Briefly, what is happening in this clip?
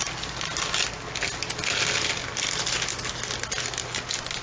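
Packaging crinkling and rustling in irregular crackly bursts as it is handled.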